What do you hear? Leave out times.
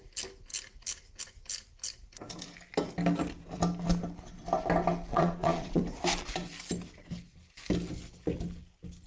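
Metal parts and hand tools clinking and knocking as a turbocharger and exhaust downpipe are fitted.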